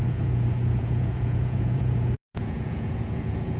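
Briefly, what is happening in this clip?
Steady engine drone and road noise heard from inside a moving coach bus at highway speed, with a strong low hum.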